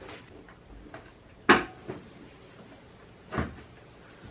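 Steel tyre lever prying a knobby tyre's bead onto a spoked pit bike rim: a sharp metallic clack about a third of the way in and a second, softer one past halfway, with a few faint knocks and scrapes between.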